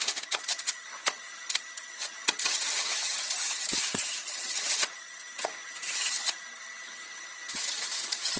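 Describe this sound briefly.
Stick arc welding on steel: the arc crackles and sputters in short runs with sharp pops and clicks, over a faint steady high tone.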